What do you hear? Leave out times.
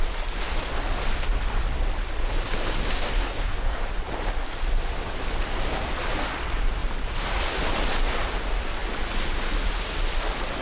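Wind buffeting the microphone over the steady wash of sea waves on the shore.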